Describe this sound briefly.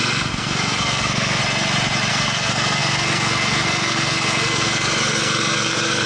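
Small engine of a Barber beach-cleaning machine running steadily under a broad mechanical clatter as it works across the sand.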